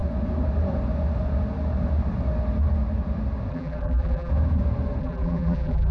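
Busan Metro Line 4 rubber-tyred light metro train running at speed through a tunnel, heard from inside the car: a steady low rumble with a faint whine over it.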